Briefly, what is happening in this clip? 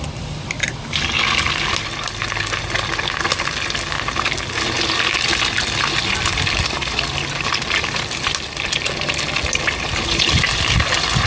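Eggs sizzling as they drop into hot oil and garlic in a metal wok, with sharp clicks scattered through.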